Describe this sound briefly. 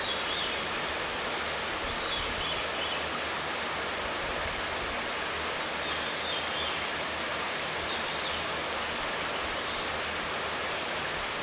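Shallow river running over a gravel bed: a steady rushing of water.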